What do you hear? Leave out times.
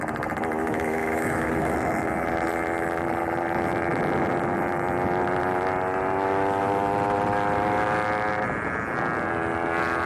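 Yamaha RX-King's two-stroke single-cylinder engine pulling under way.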